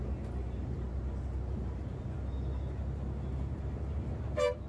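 Volvo B7R coach's inline-six diesel engine and road noise droning steadily inside the cab at highway speed, with one short horn blast near the end.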